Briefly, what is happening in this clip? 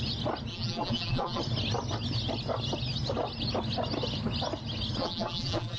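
A brood of young chicks peeping continuously in a dense high chorus, with short clicks among the calls.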